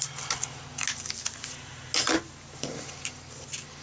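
Adhesive tape runner pressed and dragged along the back of a sheet of patterned cardstock paper, giving a series of short clicks and scrapes, with paper handled on a cutting mat; the loudest stroke comes about two seconds in.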